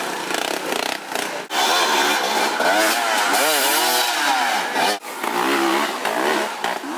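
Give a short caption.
Enduro dirt bike engines revving hard and unevenly on a muddy climb, the pitch rising and falling over and over with sudden cut-offs as the throttle is blipped and shut.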